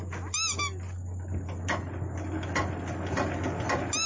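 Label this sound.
boat engine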